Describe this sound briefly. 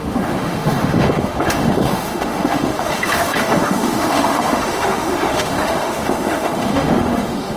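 Isle of Man Steam Railway train running on its 3 ft narrow-gauge line: a steady running noise with irregular clatters and knocks from the wheels on the track.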